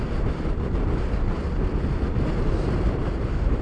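Heavy wind noise buffeting the microphone of a motorcycle riding at speed into a strong headwind, a steady low rumble.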